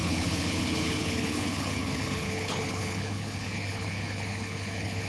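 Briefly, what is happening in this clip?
Heavy diesel engines running steadily: Tonly off-road dump trucks and a Hitachi long-arm excavator at work.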